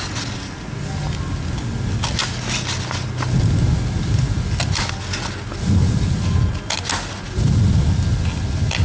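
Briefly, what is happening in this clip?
Burnt incense stick (agarbatti) punching holes through the printed circles of a paper answer sheet, one at a time.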